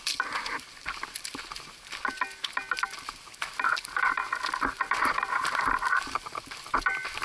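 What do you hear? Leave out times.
Footsteps of a hiker and his guide dog crunching and clicking over a loose, rocky gravel trail, with the dog's harness and pack rattling in a few stretches.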